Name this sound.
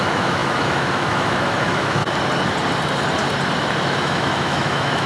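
vehicle engine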